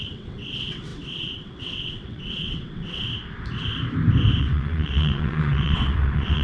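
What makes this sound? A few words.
cricket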